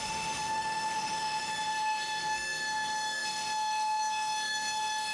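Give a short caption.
Federal Signal 2001-SRNB outdoor warning siren sounding a steady, high-pitched tone with strong overtones.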